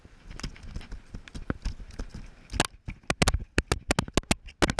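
Close handling noise of a just-caught fluke and the jig being worked out of its mouth: rough rustling, then a fast, irregular run of sharp knocks and slaps about halfway in, thickest near the end.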